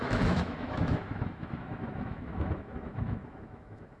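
A loud crack that runs into a long, low rumble and slowly fades.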